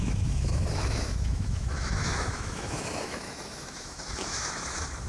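Wind buffeting the microphone, a steady low rumble, with a few swells of hiss rising and fading over it.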